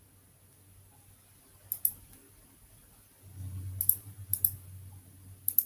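Computer mouse clicking a few times, each click a quick double tick: once about two seconds in, twice around four seconds in, and again near the end. A low rumble sits under the later clicks.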